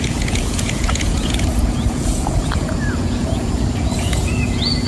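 Outdoor ambience: a few faint bird calls, short whistled glides that are clearest near the end, over a steady faint low hum.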